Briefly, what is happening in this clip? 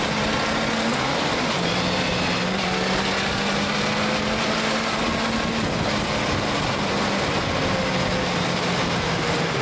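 Suzuki GSX-R600 inline-four motorcycle engine powering an off-road buggy on the move, its revs climbing, easing off and climbing again as it drives, over a steady rush of noise.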